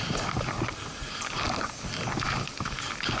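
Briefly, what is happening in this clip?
Hikers' footsteps on a rocky trail.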